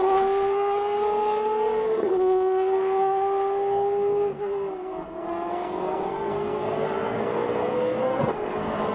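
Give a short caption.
Two Ferrari GT race cars' V8 engines accelerating hard through the gears.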